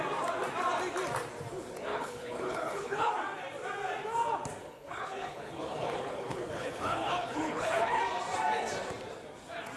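Many people talking at once: a steady babble of overlapping voices with no single clear speaker.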